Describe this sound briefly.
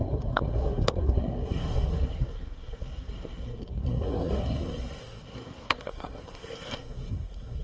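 Wind buffeting a head-mounted camera's microphone in gusts that swell and fade, with a few sharp clicks.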